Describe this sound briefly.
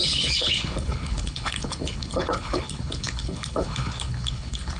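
Cats eating wet cat food from bowls: faint, irregular wet chewing and lapping clicks throughout, over a low steady background hum.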